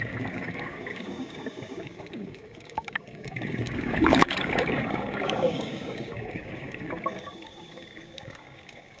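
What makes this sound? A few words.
scuba bubbles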